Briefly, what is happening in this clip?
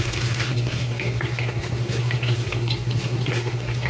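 Sliced onions frying in hot oil in a pan.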